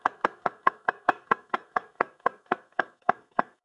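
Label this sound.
chef's knife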